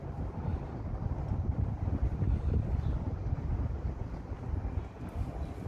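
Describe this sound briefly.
Outdoor city-street background: a low, uneven rumble with no clear single event.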